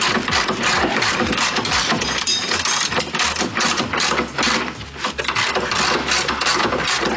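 Ratchet wrench clicking rapidly and without a break as it turns a bolt on the front suspension arm mount.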